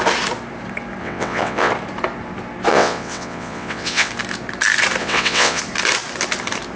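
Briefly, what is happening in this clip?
Plastic wrapping crinkling and rustling in irregular bursts, with light clicks and taps, as a hobby box of trading cards is unwrapped and its packs handled.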